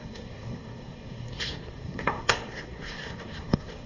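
A spoon stirring a thick date, banana, almond and oat paste in a ceramic bowl, with a few sharp clinks where it knocks against the bowl's side.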